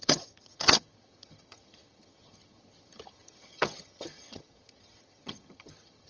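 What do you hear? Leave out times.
Phone handling noise with the lens covered: a string of irregularly spaced sharp knocks and bumps.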